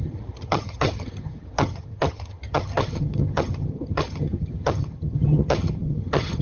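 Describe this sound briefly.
Gunshots fired at spray paint cans.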